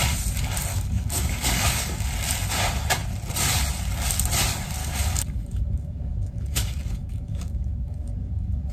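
Tiny rice-cracker beads (five-colour arare) rustling and pattering in a plastic bowl as a gloved hand rolls and presses an egg-washed croquette ball through them, with a plastic glove crinkling. The rustling runs busily for about six seconds, then drops to a few scattered clicks.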